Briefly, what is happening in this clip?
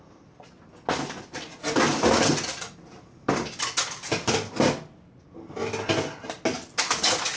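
Metal clattering and scraping as a circuit board is worked loose and lifted out of an IBM pSeries server's sheet-metal chassis, with a screwdriver knocking against the metal.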